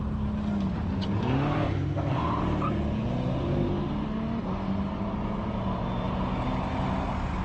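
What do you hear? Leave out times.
Car engines running at a car meet.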